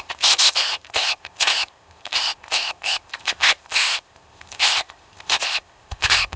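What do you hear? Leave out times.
Cordless impact tool firing in many short bursts as it undoes the bolts of the front engine mount bracket, idler pulley and tensioner pulley. Between bursts there are a few dull knocks of metal parts being handled.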